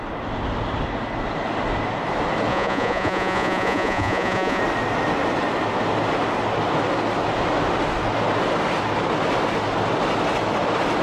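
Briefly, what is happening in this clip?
A JR Freight container train hauled by an EF210 electric locomotive crossing a steel girder bridge at speed.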